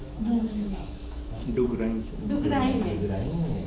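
Indistinct voices talking, with short spoken bits about half a second in and again through the middle, over a steady high-pitched drone.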